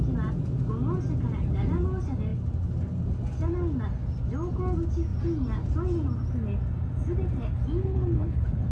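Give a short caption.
Steady low running rumble inside a moving limited express train, with indistinct voices talking throughout.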